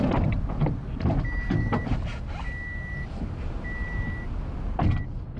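Minivan's power sliding side door closing: a few clicks and knocks, then three evenly spaced beeps sounding while it moves, and a thud about four and a half seconds in as it shuts.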